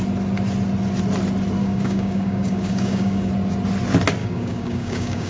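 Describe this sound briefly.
A steady machine-like hum, the loudest thing throughout, with a few short crinkles and clicks of tissue wrapping being handled around a boxed portable speaker.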